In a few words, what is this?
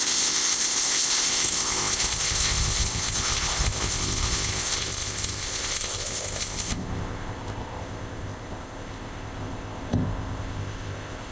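arc welder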